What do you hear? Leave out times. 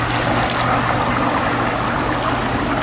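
Steady trickle of running water from a backyard pond, with a low steady hum underneath and a few faint clicks.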